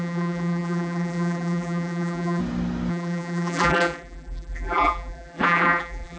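A steady low hum that stops about three and a half seconds in, then three sharp household clatters, the last the loudest, like cupboards or dishes being handled.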